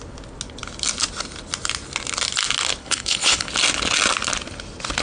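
Foil wrapper of a Pokémon Shining Fates booster pack being torn open and crinkled by hand: a dense run of sharp, irregular crackles starting about half a second in and easing off near the end.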